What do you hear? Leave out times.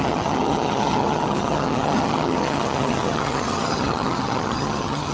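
Twin-engine business jet's turbofans running at takeoff power as it rolls down the runway and climbs away.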